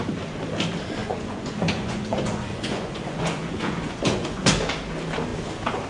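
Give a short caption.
Many footsteps clicking on a hard floor in an underground station passageway, irregular and overlapping, over a steady low hum.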